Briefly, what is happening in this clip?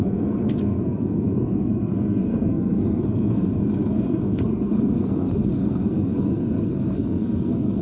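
Gas-fired melting furnace burner running with a steady, low rumble while it melts scrap e-waste copper in the crucible.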